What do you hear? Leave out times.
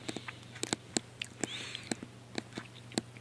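Pet squirrel's claws scratching and patting at a comforter as she covers up a cached nut.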